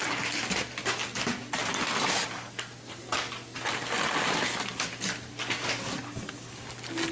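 Brown kraft packing paper and plastic wrapping crinkling and rustling as a hand rummages through a cardboard box, in irregular bursts of crackle.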